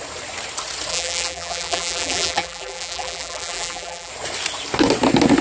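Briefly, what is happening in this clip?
Scattered knocks and clicks of objects being handled.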